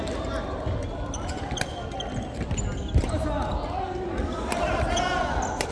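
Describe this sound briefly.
Badminton rackets striking a shuttlecock, with sharp clicks scattered through.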